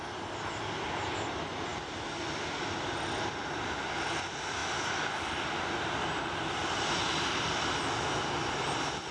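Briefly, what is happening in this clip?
Boeing 737-800's twin CFM56 jet engines running at taxi power as the airliner rolls slowly past close by. It is a steady jet rush with a faint whine.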